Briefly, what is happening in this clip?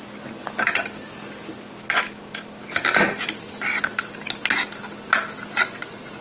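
Irregular small metallic clicks, taps and scrapes of a tool prying at a small spring in the action of a Marlin 39A lever-action .22 rifle, trying to seat it on top of a part, over a faint steady hum.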